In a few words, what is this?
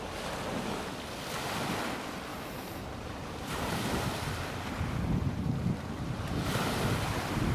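waves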